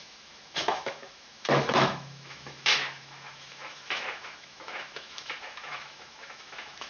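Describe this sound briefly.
Handling noises from a cardboard box and a camera shoulder strap: rustles, taps and knocks as the strap and its camera mount are lifted and set down on a wooden table.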